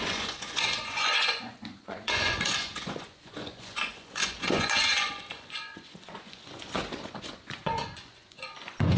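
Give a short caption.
A shovel scooping and scraping through broken concrete rubble.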